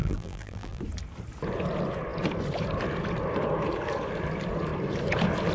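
A conventional fishing reel being cranked steadily while a catch is brought up to the kayak, starting abruptly about one and a half seconds in.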